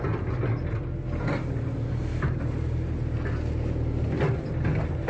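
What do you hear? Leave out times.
Kato crawler excavator's diesel engine running steadily under work, with a scatter of short knocks and clanks from the machine as it digs.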